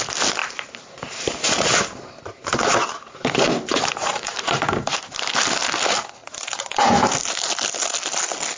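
A trading-card box being opened by hand and a pack's clear plastic wrapper crinkling as it is handled and pulled off the cards: irregular crackles in short spurts with brief pauses.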